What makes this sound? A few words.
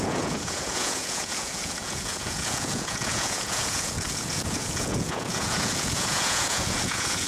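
wind noise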